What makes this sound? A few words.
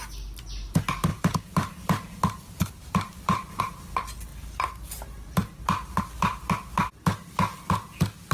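knife chopping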